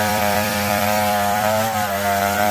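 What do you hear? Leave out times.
Chainsaw ripping lengthwise through a dense-grained ulin (Bornean ironwood) log, the engine running hard under load.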